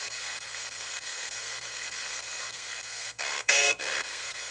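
Spirit box sweeping through radio stations, played through a small portable speaker: steady static hiss. A little past three seconds in, the static drops out and a brief loud snatch of station sound cuts in for about half a second.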